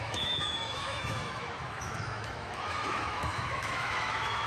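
Volleyball gym sound: balls being struck and bouncing off the court with sharp smacks, a few short high squeaks, and spectators' cheering and chatter that swells about two and a half seconds in.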